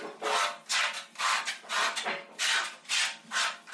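A yellow-handled hand scraper scraping back and forth along the edge of freshly combed tile adhesive on a concrete floor, in quick, even strokes about two a second.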